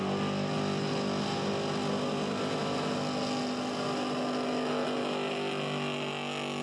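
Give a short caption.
Gasoline engine of a 1970s Dodge pickup running at a steady high rev under heavy load as it drags a weighted pulling sled.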